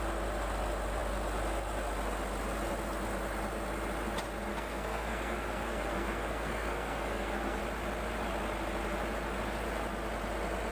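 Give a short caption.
Loaded truck's diesel engine running steadily.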